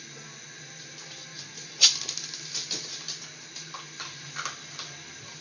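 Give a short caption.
West Highland White Terrier eating dry food pieces off a laminate floor: scattered sharp clicks and crunches at uneven intervals, a few louder than the rest, over a faint steady low hum.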